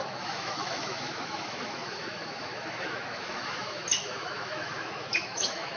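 Macaques squealing: one sharp, shrill squeak about three and a half seconds in, then a quick run of louder high-pitched squeals and shrieks near the end as the monkeys scramble along the branches.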